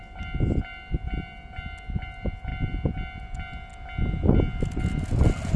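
Kintetsu 50000 series Shimakaze electric express train approaching along the track, its noise building as it draws close near the end, with clicks as it nears. A steady high-pitched whine runs underneath, and wind gusts buffet the microphone.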